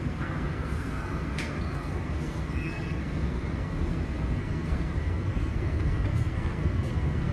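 Toronto Rocket subway train on TTC Line 1, heard from inside the car as it runs through the tunnel. A steady low rumble grows slightly louder as the train gathers speed, and a faint steady high whine joins about halfway.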